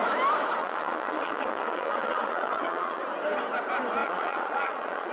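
Many people laughing and chuckling together without a break, a laugh track.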